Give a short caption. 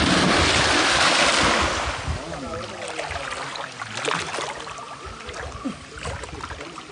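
A person diving into a deep pond.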